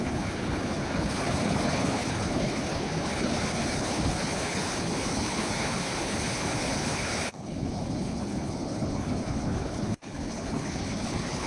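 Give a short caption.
Ocean surf breaking and washing through the shallows: a steady, loud rush of water.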